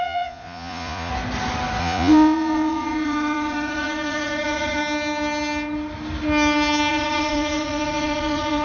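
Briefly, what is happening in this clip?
Indian Railways electric locomotive sounding its horn as a goods train passes.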